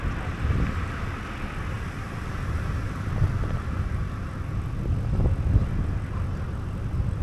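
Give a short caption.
Travel noise from a moving camera: wind buffeting the microphone with a steady low road rumble.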